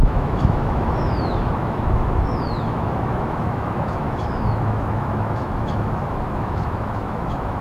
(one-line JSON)
{"title": "Montreal: Pullman street Tunnel - Pullman street Tunnel", "date": "2009-03-17 15:00:00", "description": "equipment used: Korg Mr 1000", "latitude": "45.47", "longitude": "-73.60", "altitude": "33", "timezone": "America/Montreal"}